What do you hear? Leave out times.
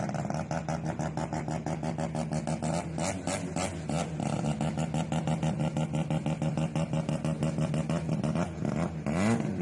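Turbocharged rotary engine of a Mazda RX-7 FC, blipped up and down several times and held at a steady, pulsing idle in between.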